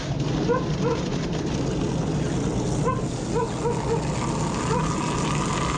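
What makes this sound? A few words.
engine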